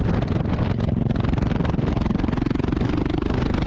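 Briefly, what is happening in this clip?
Exhaust note of a Yamaha XT660X's single-cylinder four-stroke engine, heard close up at the exhaust, running steadily with only slight changes in engine speed.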